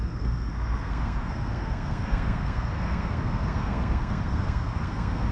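A vehicle passing, its sound swelling over a second or two and fading away again, over a steady low rumble and a thin, steady high-pitched whine.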